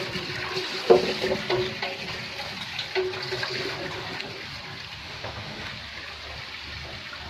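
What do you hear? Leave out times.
Water running and splashing onto a wet concrete stall floor, a steady rush with small irregular splashes and knocks.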